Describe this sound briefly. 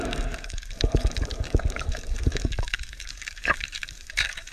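Water sloshing and gurgling around an underwater camera held just below the surface, in uneven swells, with many small scattered clicks.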